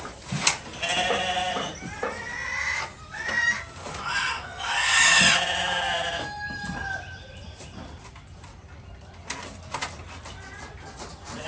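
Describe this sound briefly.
Sheep bleating several times.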